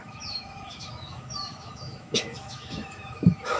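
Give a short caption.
A person breathing hard while doing push-ups.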